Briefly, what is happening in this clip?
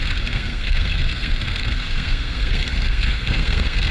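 Riding noise from a Honda Dio scooter in traffic: steady wind rumble buffeting the helmet-mounted camera's microphone, with the scooter's engine and passing traffic running underneath.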